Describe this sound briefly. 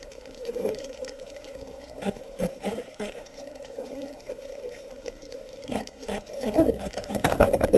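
Underwater sound through a camera's housing.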